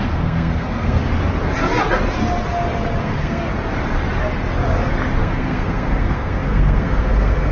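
City street traffic: motor vehicles passing and engines running on a wet road, a steady low rumble.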